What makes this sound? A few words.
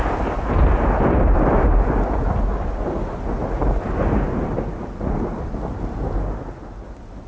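boom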